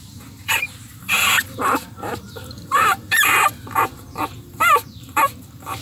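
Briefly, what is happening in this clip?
Newborn puppies nursing, making many short high-pitched squeaks and whimpers in scattered bursts, mixed with sharp little clicks.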